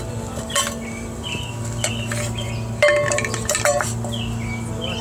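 A toddler banging a stainless steel dog water bowl, giving metallic clanks that ring briefly. There is one strike about a second in, a louder one about three seconds in, then a quick run of lighter taps.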